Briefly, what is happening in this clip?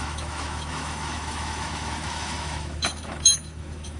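Diesel engine of a Cat 304 mini excavator running steadily while it works.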